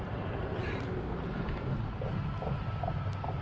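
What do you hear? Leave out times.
Steady low rumble of wind buffeting the microphone, with a few faint short blips over it.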